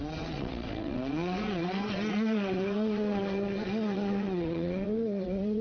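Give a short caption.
KTM supermini two-stroke dirt bike engine running hard near wide-open throttle. Its pitch rises and falls with throttle and gear changes.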